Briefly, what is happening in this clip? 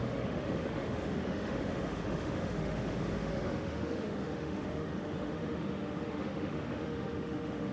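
Steady low drone of the cruise ship Arcadia's engines and machinery as she passes close by: a hum holding a few steady tones over a rushing noise.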